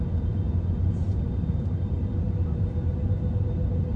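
Steady low rumble of an Airbus A320-200 airliner heard inside the passenger cabin, with a faint steady hum above it.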